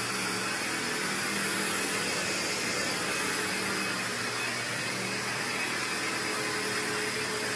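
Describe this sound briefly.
Carpet-cleaning vacuum running steadily.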